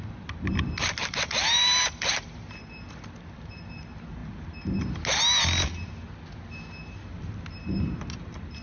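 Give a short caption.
Electric screwdriver driving screws into a circuit board: about seven short runs, each a whine that rises in pitch as the motor spins up.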